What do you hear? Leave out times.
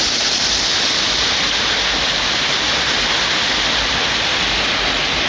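Rushing water of a small mountain stream cascading over boulders in a steady, loud splashing rush.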